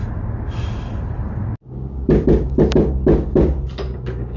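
A run of about six quick, sharp knocks on a door, starting about halfway through, with a steady low hum of background noise before them.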